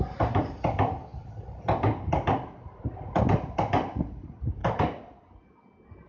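Wheels of a departing E2-series Shinkansen clacking over rail joints and points, the knocks coming in quick pairs as each bogie passes. The clacking stops about five seconds in, leaving a faint hum.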